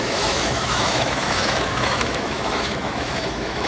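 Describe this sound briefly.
HO scale model train cars rolling along the track, a steady mechanical clatter of wheels on rails.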